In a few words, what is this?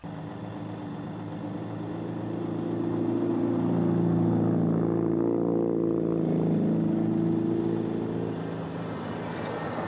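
road traffic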